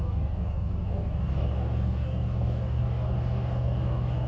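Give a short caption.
1955 Ford F100's 302 V8 with C4 automatic running under way at road speed, heard from inside the cab: a steady low engine drone over road and wind noise, its note shifting slightly a couple of times.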